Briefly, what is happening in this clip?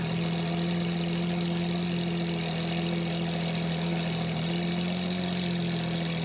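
Lamborghini Aventador's V12 engine idling steadily, an even, unchanging hum with no revving.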